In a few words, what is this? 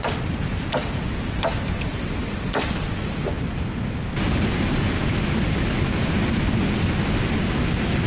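chopping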